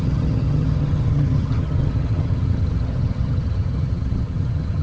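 Honda CB500X's parallel-twin engine running at low road speed, heard from the rider's helmet. The engine note is steady at first and grows less even about one and a half seconds in.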